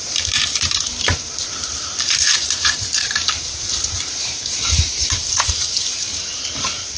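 Hands tearing the gills out of a freshly scaled common carp: scattered wet crackles and snaps as the gill arches are pulled loose, in several short clusters.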